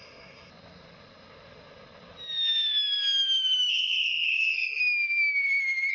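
Black Cat Moonshine ground firework hissing as it sprays sparks. About two seconds in, a loud whistle starts as it jets sparks sideways, and it slowly falls in pitch.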